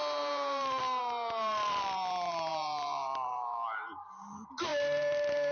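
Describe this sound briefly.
Football commentator's drawn-out goal cry, a held "goooool" in two breaths: the first long note slides slowly downward.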